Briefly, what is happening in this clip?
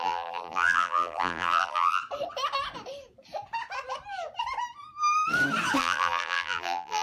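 Young children laughing hard.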